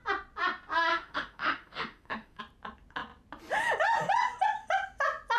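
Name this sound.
laughter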